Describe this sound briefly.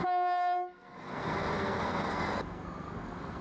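British diesel trains, among them a Class 66 freight locomotive, sounding two-tone horns again and again as they pass, with the rumble and rattle of the trains on the track between the blasts. Several separate passes follow one another with abrupt cuts, and most of the horn calls are short high-and-low two-note blasts.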